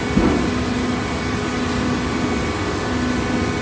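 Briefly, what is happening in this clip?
Horizontal hydraulic baler running: a steady machine hum with a whine over it, and a few short knocks.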